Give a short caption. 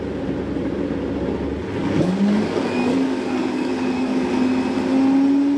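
Vitamix blender motor running steadily while blending soaked sea moss with water into a gel.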